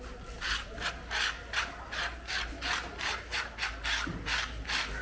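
Rapid, even scraping strokes across a wet wooden chopping block, about three a second, starting just under a second in.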